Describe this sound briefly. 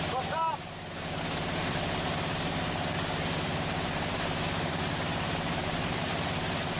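Ski boat running steadily at towing speed, heard from aboard.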